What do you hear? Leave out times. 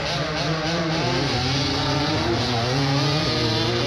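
Two-stroke racing ATV engines at full throttle down a drag strip, their pitch climbing and dropping with the gear changes.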